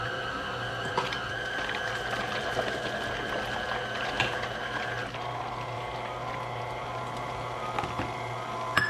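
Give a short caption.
KitchenAid tilt-head stand mixer's motor whining steadily as its wire whip beats a thick carrot cake batter.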